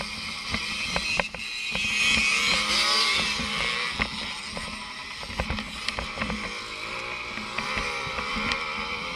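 Small two-stroke motorcycle engine revving up and easing off as it is ridden across bumpy grass, heard from on the bike, with frequent short knocks and rattles.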